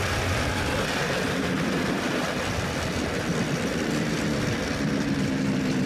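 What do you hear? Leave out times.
Small Yamaha vehicle's engine running while driving along a street, over road and wind noise. The engine note sinks slowly.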